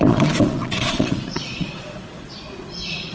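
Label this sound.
drawing instruments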